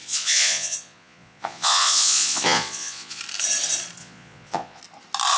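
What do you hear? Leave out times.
Kitchen tap running in several bursts.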